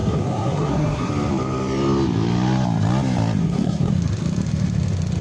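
Several trail motorcycle engines revving hard as the bikes climb a steep dirt slope, the pitch rising and falling with the throttle, with overlapping engines about halfway through.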